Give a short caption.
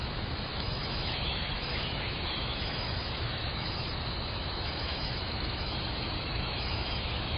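Steady, faint outdoor background noise with an even hiss and no distinct calls or knocks.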